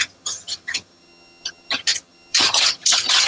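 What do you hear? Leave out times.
Sealed plastic-wrapped trading card packs being handled and stacked on a table: crisp taps and clicks as packs are set down, with several stretches of crinkling wrapper rustle.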